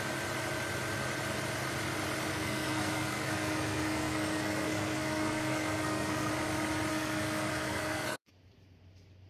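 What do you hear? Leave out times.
Industrial sewing machine stitching hair into wefts, running at a constant speed with a loud, even whir and hum.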